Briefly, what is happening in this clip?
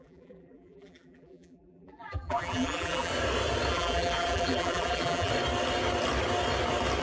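A small electric kitchen appliance motor runs in two spells.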